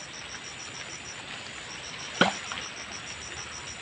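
Insects chirping in a rapid, even pulse over a steady high buzz, with one sharp click about two and a half seconds in.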